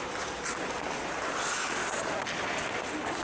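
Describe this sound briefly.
Ice skate blades scraping and carving on rink ice, coming in surges of hiss, with several sharp clicks of hockey sticks and pucks on the ice.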